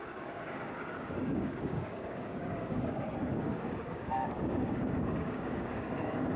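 LNER A4 three-cylinder steam locomotive approaching unseen, its exhaust beats growing steadily louder.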